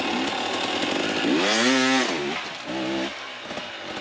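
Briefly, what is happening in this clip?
Dirt bike engines revving hard off-road, the pitch climbing and dropping again and again as the throttle is worked.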